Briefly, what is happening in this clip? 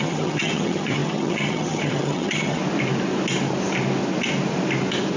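Wooden-geared Toucan clock ticking faintly.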